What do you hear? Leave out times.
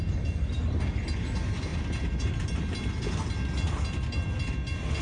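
Freight train's gondola cars rolling past a grade crossing: a steady rumble of wheels on the rails. The crossing bell rings over it, with several steady high ringing tones.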